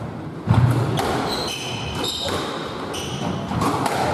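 Squash rally: the ball cracking off rackets and thudding off the court walls, the heaviest thud about three-quarters of a second in. Trainers squeak in short chirps on the wooden court floor between the shots.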